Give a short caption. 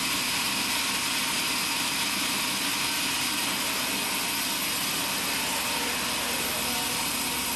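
Large band sawmill running steadily, its band blade sawing boards from a log, with a constant loud machine noise and a steady high whine.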